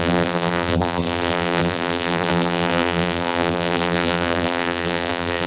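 Steady background noise of a supermarket, with a few faint clicks and knocks.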